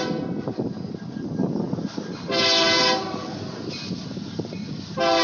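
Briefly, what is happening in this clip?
Union Pacific diesel locomotive's air horn playing a chord of several tones in a long string of blasts.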